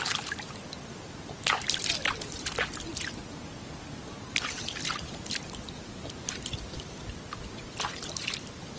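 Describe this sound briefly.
Small, scattered splashes and squelches of hands digging in the wet mud and shallow water of a flooded rice paddy.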